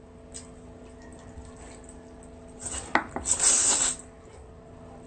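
Close-up wet eating sounds: a person chewing and smacking on braised pork knuckle, with a louder burst of wet smacking and clicks about three seconds in. A steady background hum runs underneath.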